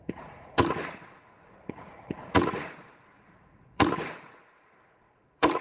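Kel-Tec PMR-30 .22 Magnum pistol firing Aguila 40-grain rounds: four loud shots about one and a half seconds apart, each with a short echo. A few fainter sharp cracks come between the first shots.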